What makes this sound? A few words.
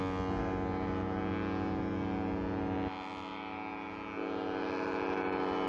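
ship horn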